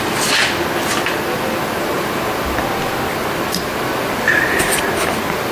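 A hand tap being turned with a tap wrench, cutting threads in a bolt hole in a Ford six-cylinder cylinder head: a few sparse clicks and scrapes, with a short squeak near the end.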